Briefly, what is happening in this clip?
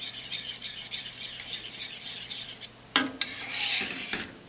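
Metal spoon stirring a stainless steel pot of rice milk and sugar, scraping over the bottom and sides.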